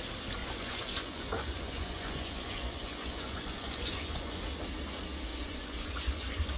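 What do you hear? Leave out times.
Water poured steadily from a plastic jug over pieces of boiled chicken in a plastic colander, trickling and splashing into the basin below.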